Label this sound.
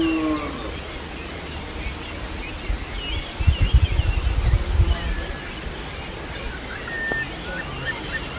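cow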